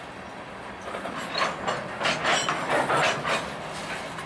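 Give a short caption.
Covered hopper cars of a freight train rolling past, with steady wheel-on-rail noise and clickety-clack.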